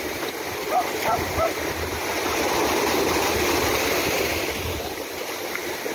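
Surf washing in and out over the sand in the shallows, swelling about two and a half seconds in and easing off again. About half a second in come three brief, high, pitched sounds.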